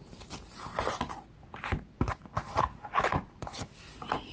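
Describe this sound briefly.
Cards being dealt one at a time from a deck onto a cloth-covered table: faint, irregular snaps and taps as each card is flicked off and laid down.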